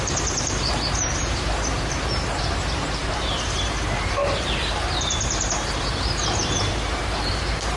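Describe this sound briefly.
Small birds chirping and calling over a paddy field, with two quick rattling trills, over a steady low outdoor rumble.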